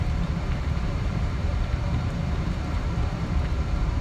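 Cabin noise inside a Boeing 777-200ER taxiing: a steady low rumble from the engines at taxi power and the airframe rolling, with faint steady whine tones above it.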